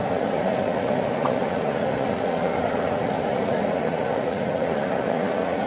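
Steady mechanical hum with a hiss, even throughout.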